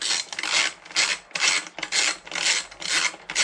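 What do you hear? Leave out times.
Socket ratchet undoing a motorcycle's air-chamber bolt.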